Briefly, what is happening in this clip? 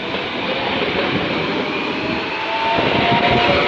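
Coupled SNCF TER double-deck electric multiple units passing at speed. Wheels on rail make a steady rush.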